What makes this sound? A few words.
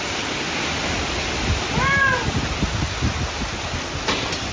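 wind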